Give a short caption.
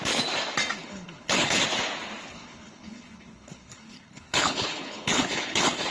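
Handgun shots fired in rapid strings of two to five.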